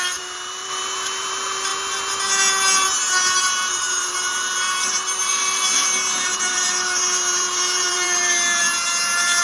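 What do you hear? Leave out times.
Handheld rotary tool with a small cut-off wheel grinding into thin knife-blade steel.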